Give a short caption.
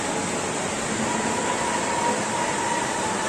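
Steady, even background noise of an indoor shopping arcade, with faint thin tones drifting in and out.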